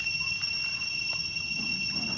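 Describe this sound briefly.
Steady, high-pitched insect chorus droning without a break.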